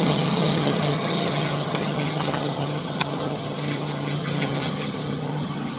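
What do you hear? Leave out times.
An engine running with a steady low hum that shifts slightly in pitch and slowly fades, with a few faint short clicks over it.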